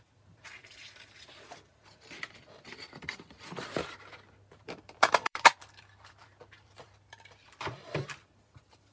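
Cardstock rustling as it is handled, then a cluster of sharp clicks about five seconds in as a paper punch cuts a scalloped oval from red cardstock, and a short rustle near the end as the cut piece is picked up.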